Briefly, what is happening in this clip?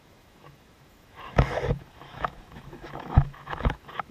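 Irregular knocks, thumps and scrapes of a triggerfish being handled with gloved hands against a plastic kayak hull.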